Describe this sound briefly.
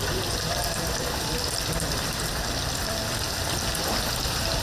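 Chicken deep-frying in a vat of hot oil.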